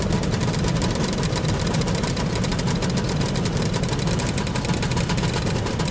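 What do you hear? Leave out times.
A crowd of motor scooters idling and running together in a steady mass of engine noise.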